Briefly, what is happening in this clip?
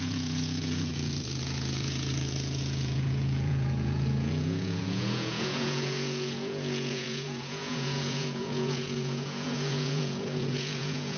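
Mega truck engine revving through a mud pit.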